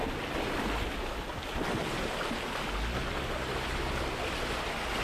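Jeep driving off-road: a steady low rumble under rough noise, with wind buffeting the camera microphone.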